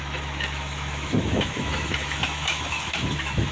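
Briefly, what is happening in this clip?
Caterpillar mini excavator's diesel engine running steadily with a low drone.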